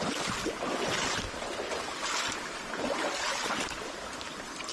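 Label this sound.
footsteps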